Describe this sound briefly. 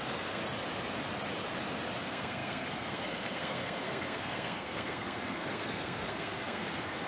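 Small waterfall: water rushing and splashing down over boulders in a loud, steady rush.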